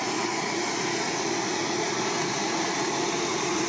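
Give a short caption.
Model jet's turbine engine running, a high whine that rises and falls in pitch several times as the throttle is worked, over a loud rushing exhaust noise.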